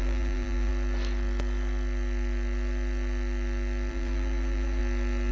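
Steady electrical mains hum with several steady overtones, and two faint ticks about one and a half seconds in.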